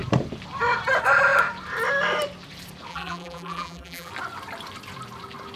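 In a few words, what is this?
rooster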